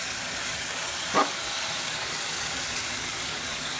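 Kitchen tap running in a steady hiss, its stream pouring onto a sink full of small fish. One brief sharp sound about one and a half seconds in.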